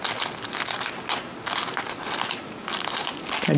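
Clear plastic wrapping on a skein of yarn crinkling as it is handled, a string of small irregular crackles.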